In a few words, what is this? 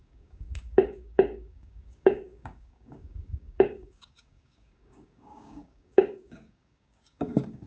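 clicks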